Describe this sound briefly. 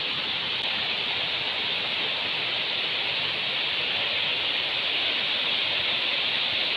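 Steady rush of a rocky mountain river, water running over stones in an even hiss.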